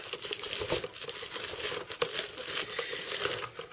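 Plastic packaging bag crinkling and rustling continuously as hands work at it, untwisting a twist tie on the bagged tubing of a liquid cooler.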